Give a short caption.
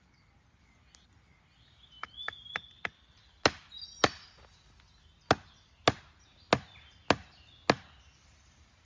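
Sharp knocks of wood striking wood, in runs of quick blows, as a wooden upright post is hammered with a wooden stick. A single last knock comes later. Short bird chirps sound between the blows.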